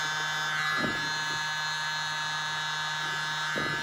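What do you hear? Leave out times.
Small handheld mini air blower running steadily with a high motor whine, blowing across wet acrylic paint to push it out into a bloom.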